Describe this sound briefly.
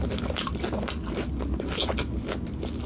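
Close-miked chewing and crunching of a crisp Nacho Cheese Doritos taco shell with beef filling, with many sharp, irregular crunches.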